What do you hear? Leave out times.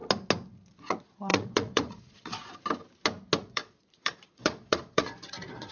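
Hammer and pry bar knocking at clipped-in metal fittings on a bus's steel roof beam: sharp metallic knocks in short quick runs of several strikes, as the clips are worked loose.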